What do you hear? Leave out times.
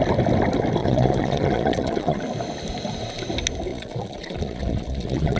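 Underwater sound through a GoPro housing.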